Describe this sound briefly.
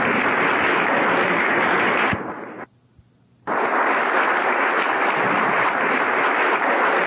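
Audience applauding steadily.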